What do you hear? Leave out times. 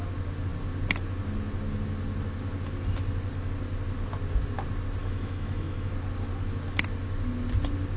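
Computer mouse clicking.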